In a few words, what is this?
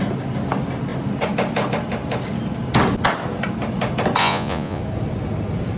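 cleaver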